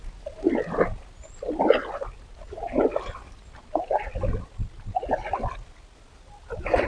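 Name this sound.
paddle splashing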